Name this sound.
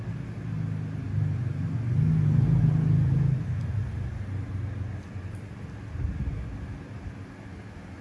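motor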